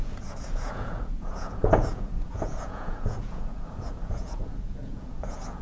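Dry-erase marker writing on a whiteboard: a run of short, irregular strokes with high squeaks as numbers are drawn.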